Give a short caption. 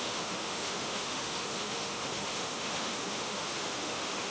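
Heavy rain falling steadily: an even hiss with scattered faint ticks of single drops.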